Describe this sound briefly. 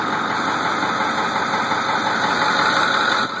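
Ford F-250 Power Stroke V8 turbo-diesel idling steadily.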